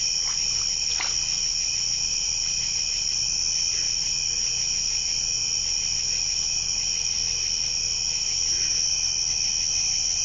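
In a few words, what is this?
insects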